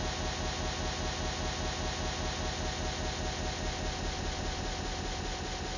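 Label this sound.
distorted noise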